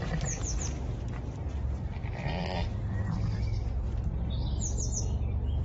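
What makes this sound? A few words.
sheep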